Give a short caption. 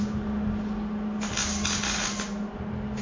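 Wire-feed (MIG) welder stitch-welding a sheet-steel firewall.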